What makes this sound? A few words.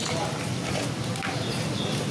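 chirping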